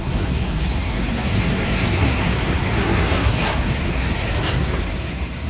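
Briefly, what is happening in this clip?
Diesel coach engine idling with a steady low rumble, under a haze of street traffic noise.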